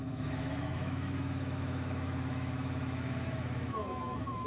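Tatra trial truck's diesel engine running loud and steady at a near-constant pitch as the truck crawls through the mud.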